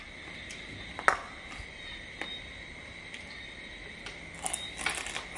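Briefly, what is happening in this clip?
Cooked crab shells being cracked and picked apart by hand and chewed, giving irregular sharp cracks and crunches. A steady high-pitched whine runs underneath.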